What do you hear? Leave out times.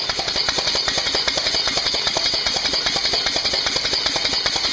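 Briggs & Stratton lawnmower engine converted to run on compressed air, running fast with a rapid chatter of air puffs from its open exhaust over a steady hiss of escaping air, since the engine still leaks.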